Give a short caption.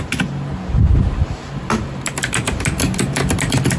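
Typing on an RK71 mechanical keyboard fitted with a full set of honey keycaps.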